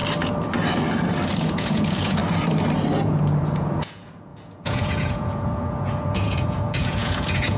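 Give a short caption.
Small handling sounds, with scattered clicks, light clatter and rustling, over a steady electrical hum.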